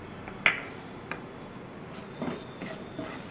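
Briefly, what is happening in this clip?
A spatula tapping and scraping in a nonstick frying pan while chopped nuts and semolina are stirred in ghee.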